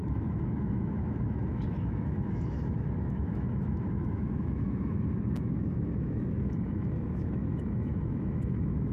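Airliner cabin noise: the steady, loud rumble of the jet engines and rushing air heard from inside the cabin, with a faint steady whine above it.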